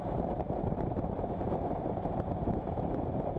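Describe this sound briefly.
Kawasaki Versys motorcycle on the move.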